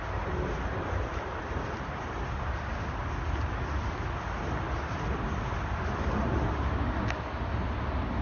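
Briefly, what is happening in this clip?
Wind on the microphone over a steady low rumble.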